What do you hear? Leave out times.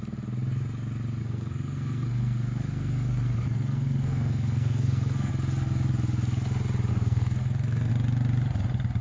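ATV (quad) engine running as the quad is ridden over gravel.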